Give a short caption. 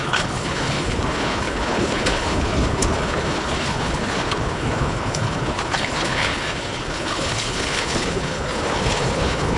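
Steady rushing wind noise on the microphone.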